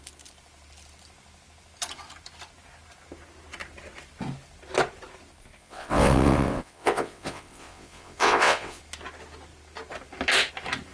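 Hard plastic case being handled and shut: scattered light knocks and rustles, one longer noise about six seconds in, then several sharp plastic clicks.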